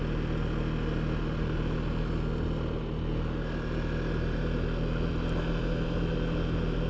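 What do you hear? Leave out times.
Can-Am Outlander 700 ATV engine running steadily at an even pitch.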